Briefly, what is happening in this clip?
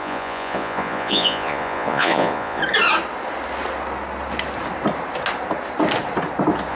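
A hand trying the knobs of an old wooden double door: a string of short clicks and thumps.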